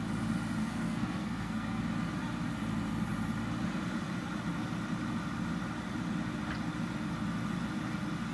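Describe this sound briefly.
JCB 3DX backhoe loader's diesel engine running steadily while the backhoe works.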